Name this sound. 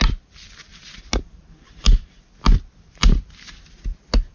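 hatchet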